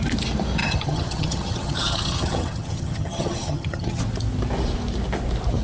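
Biting into and chewing a McDonald's baked apple pie, its crust crunching faintly with a few sharp crackles early on.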